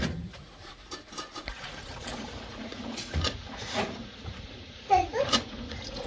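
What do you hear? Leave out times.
Water running from a kitchen tap into a stainless-steel sink, with scattered sharp clinks of dishes and metal utensils.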